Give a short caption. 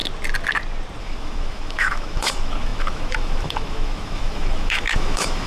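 Eggs cracked open by tapping the shells with a kitchen knife blade: a series of sharp clicks and cracks.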